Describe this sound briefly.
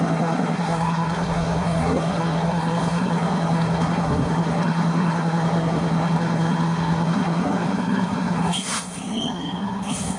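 Detroit Diesel 8V92TA two-stroke V8 in a Blue Bird Wanderlodge, idling steadily and heard close to its engine-bay grille.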